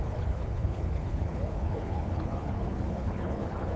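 Low, steady distant rumble of a Boeing 787-9's jet engines as the airliner moves along the runway, with faint voices and a few faint high chirps over it.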